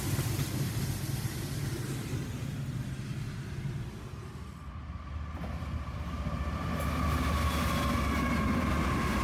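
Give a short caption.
A Norfolk Southern diesel freight locomotive passes close by, its engine running with a steady low drone. After a short break a freight train comes up and rolls past, its trailer-on-flatcar cars rumbling on the rails.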